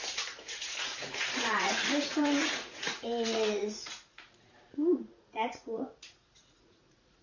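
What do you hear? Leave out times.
Shiny plastic blind-bag wrapper being crinkled and torn open by hand.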